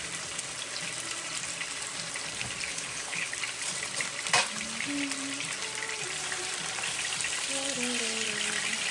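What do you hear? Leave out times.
Chicken fillets sizzling in hot oil in a frying pan.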